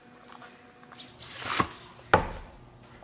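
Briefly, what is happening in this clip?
A knife box handled against a wooden cutting board.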